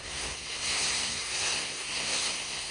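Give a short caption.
Dry straw rustling and crackling as it is handled and spread for bedding, coming in swells.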